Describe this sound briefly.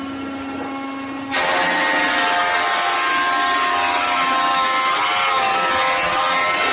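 Electric jointer running, its cutterhead loudly planing a wooden plank in three stretches of cutting as the board is fed across, to flatten and square its face. Between passes the motor hums on its own.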